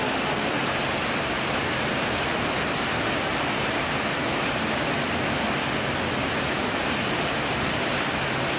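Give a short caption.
Heavy rain mixed with hail pouring down, a dense steady rushing noise of water and hailstones striking the ground.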